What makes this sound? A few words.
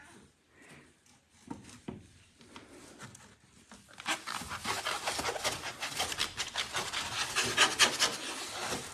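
scratching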